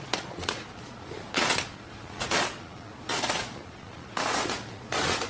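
Two Great Danes tugging a tattered cloth blanket between them: a run of short, scratchy bursts of noise about once a second, with a couple of sharp clicks near the start.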